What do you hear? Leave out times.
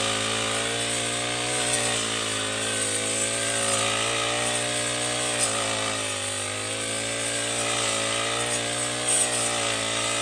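Four-stroke backpack brush cutter with a round metal blade. After a quieter start.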